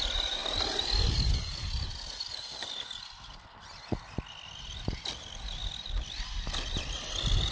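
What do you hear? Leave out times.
Electric motor of a Himoto Z-3 1:10 4x4 RC buggy whining, its pitch rising and falling over and over as the throttle is worked, with bursts of low rumble.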